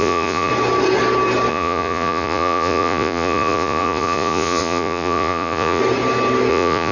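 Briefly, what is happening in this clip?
A steady mechanical hum from a running motor, with a thin, slightly wavering whine held over it.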